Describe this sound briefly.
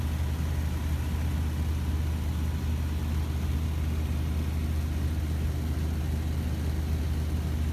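Rotax 912 flat-four engine and propeller of a Skyranger Swift 2 ultralight, heard from inside the cockpit in flight. It drones loud and steady at about 3,800 rpm, with no change in pitch.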